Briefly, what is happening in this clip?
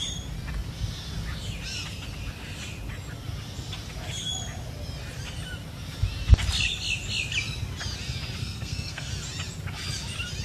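Small birds chirping and calling on and off over a low outdoor rumble.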